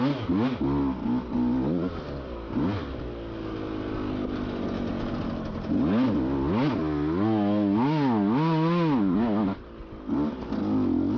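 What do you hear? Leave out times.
Dirt bike engine revving up and down continually under hard, constantly changing throttle on a hard enduro trail.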